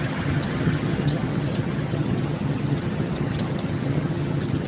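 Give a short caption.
Crackling wood fire in a fireplace: a steady low rumble with many small sharp pops and crackles throughout.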